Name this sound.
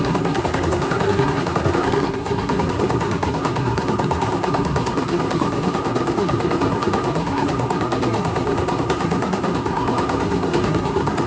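embroidery machine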